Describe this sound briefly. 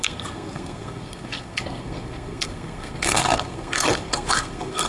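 Eating sounds: chewing with crisp, crunchy bites at an irregular pace.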